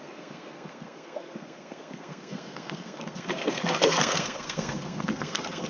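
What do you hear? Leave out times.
Steady rush of a fast river current, with scattered small splashes.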